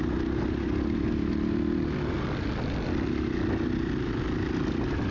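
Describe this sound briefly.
Single-cylinder four-stroke dirt bike engine running steadily under way, its pitch rising and falling a little with the throttle, over a constant rushing noise.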